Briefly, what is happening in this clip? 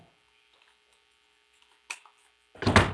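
Handling noise at a workbench as a silicone caulking gun and aluminium parts are picked up and moved: a run of small clicks and knocks.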